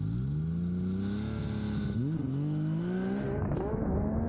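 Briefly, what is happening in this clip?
Yamaha race snowmobile engine running, revved in several quick rising-and-falling throttle blips.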